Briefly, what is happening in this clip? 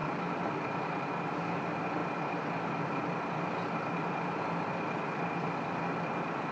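Onboard running sound of a KiHa 54 diesel railcar under way, heard from the seat directly over its engine with the window slightly open. The engine drone and the running noise of the train hold steady, with steady high tones.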